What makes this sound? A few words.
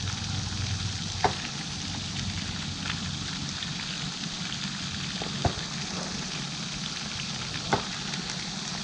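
ambience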